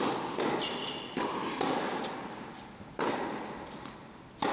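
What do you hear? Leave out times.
Tennis balls struck by rackets and bouncing on the court in a rally.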